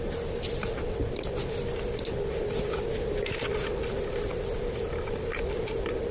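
Scattered light clicks and taps from a computer mouse and a laptop keyboard, some clicks coming close together, over a faint steady hum.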